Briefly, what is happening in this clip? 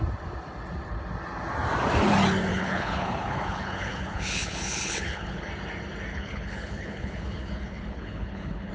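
Road traffic passing close by: several vehicles swelling up and fading away one after another.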